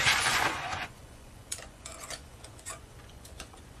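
A rustling scrape about a second long as a flat metal spanner is picked up off the tabletop. Then a few light metallic clicks and taps as a hex key and the spanner are fitted to the arbor screw of a cut-off tool to take it apart.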